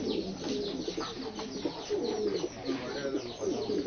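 A loft of white Masakali fantail pigeons cooing, many calls overlapping in a continuous low chorus. Above it runs a steady stream of short, high, falling chirps from small birds.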